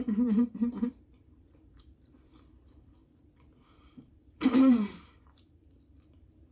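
A woman's closed-mouth vocal sounds: a quick string of short 'mm-mm-mm' notes in the first second, then a single falling 'hmm' a little before five seconds in.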